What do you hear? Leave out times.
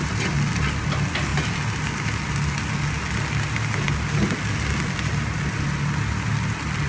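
Shredded cabbage and egg sizzling steadily in hot oil in a frying pan as they stir-fry, with a few light scrapes and taps of the spatula turning them.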